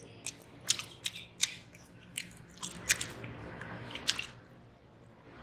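A person chewing a mouthful of khichri with open-mouth smacking: an irregular string of sharp, wet clicks, about two a second, that stops shortly before the end.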